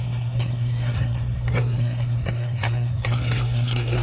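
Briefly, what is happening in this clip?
Yellow craft paper being handled, folded and glued, giving scattered small crinkles and taps over a steady low hum.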